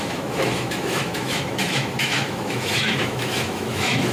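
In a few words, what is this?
pot stirring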